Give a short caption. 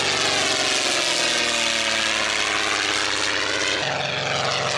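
Propeller-driven vintage racing aircraft flying past, a steady piston-engine and propeller drone. The tone sweeps as the aircraft passes.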